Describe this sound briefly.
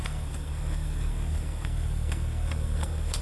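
Wood campfire crackling: scattered, irregular sharp pops and snaps over a steady low rumble, the fire burning down toward cooking coals.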